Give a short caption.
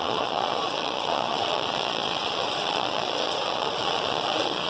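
ICF passenger coaches of an Indian Railways express rolling past at speed: a steady rush of wheels on rail.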